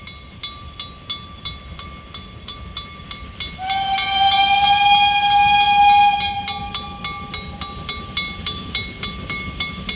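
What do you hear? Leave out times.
Saxon IV K narrow-gauge articulated steam locomotive working a train: steady exhaust chuffs that grow louder as it approaches.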